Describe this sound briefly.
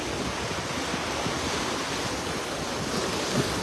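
Sea surf washing in over rocks and sand at the water's edge, a steady rush of breaking water, with wind gusting on the microphone.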